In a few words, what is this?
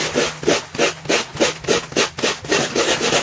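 coconut grater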